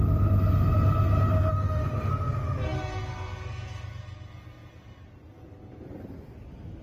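Union Pacific GE AC4400CW diesel locomotive sounding its horn over the engine's low rumble as it passes. The horn chord drops in pitch about three seconds in and fades out a couple of seconds later, leaving the quieter rumble of autorack cars rolling by.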